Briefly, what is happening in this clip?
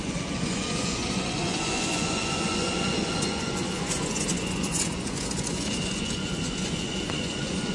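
Z 50000 Francilien electric multiple-unit trains running past: a steady rumble of wheels on rail with high whining tones that glide up and down in pitch.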